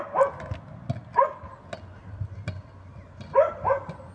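A dog barking: five short barks, two quick pairs with one bark between, with a few sharp clicks in the gaps.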